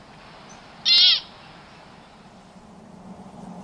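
American pika calling once, about a second in: a single high, squeaky call lasting under half a second.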